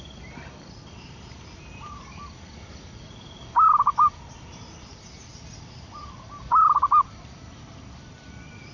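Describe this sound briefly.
Zebra dove calling.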